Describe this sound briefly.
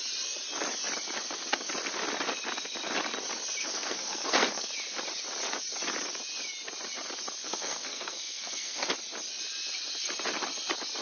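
A few knocks as the log is set in the clamp.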